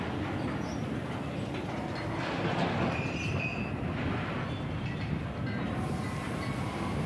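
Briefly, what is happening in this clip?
Steady mechanical rumble of freight rail wagons and crane machinery.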